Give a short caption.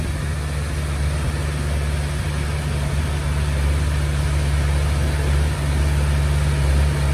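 Komatsu D20P bulldozer's diesel engine running steadily as it pushes stones.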